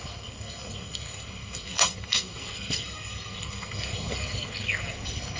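Two sharp clicks about a third of a second apart, some one and a half seconds in, over a quiet outdoor background with faint bird chirps.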